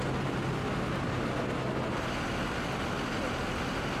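Steady engine and machinery hum of an idling vehicle, with a low hum that drops out about two seconds in.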